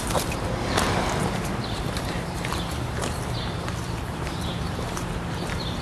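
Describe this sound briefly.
Footsteps of someone walking outdoors, a few irregular light steps over a steady low background hum.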